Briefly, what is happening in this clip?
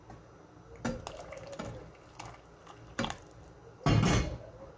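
Kitchenware being handled: scattered knocks and clinks of pots, utensils and containers.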